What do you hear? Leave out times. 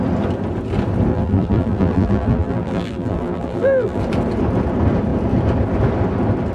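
Steady wind rumble on a helmet-mounted camera microphone while riding, mixed with wheel and road noise.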